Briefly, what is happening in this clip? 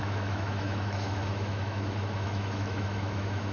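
Pasta water at a rolling boil in a stainless-steel pot, over a steady low hum.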